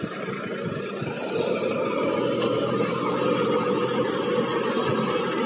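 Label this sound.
tractor engine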